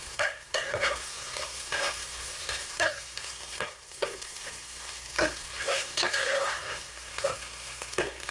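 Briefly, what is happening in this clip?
Fried rice sizzling in an electric skillet.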